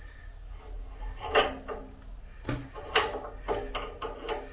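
A handful of short metallic clicks and knocks as an adjustable spanner and a pipe wrench are shifted and tightened on a radiator valve's compression fittings, most of them in the second half.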